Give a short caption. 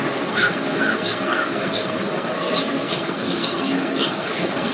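Birds chirping and calling.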